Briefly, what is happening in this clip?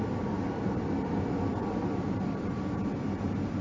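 Steady running noise inside a crowded light-rail train car in motion, with a faint whine above the rumble.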